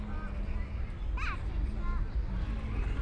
Yangpu Park, Shanghai - Diabolo
Park on the grass, People are diabolo, Binaural recording, Zoom H6+ Soundman OKM II
26 November 2013, ~12:00